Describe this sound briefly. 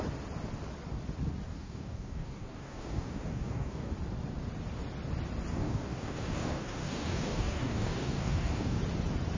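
Sea waves surging and breaking against a rock breakwater, with wind buffeting the microphone.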